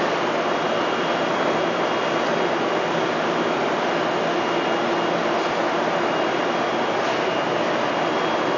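Steady, even roar of a veneer dryer line and its automatic veneer feeder running, with a faint high whine in places.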